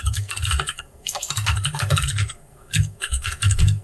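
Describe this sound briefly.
Typing on a computer keyboard: quick runs of keystrokes broken by short pauses.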